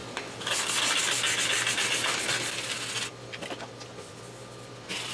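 Sandpaper rubbing on primed sheet metal in quick scratchy strokes for a couple of seconds, then a pause, then rubbing again near the end. A faint steady hum runs underneath.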